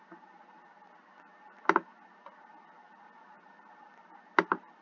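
Two computer mouse clicks, one about two seconds in and one near the end, each a quick pair of sharp ticks, over faint steady hiss.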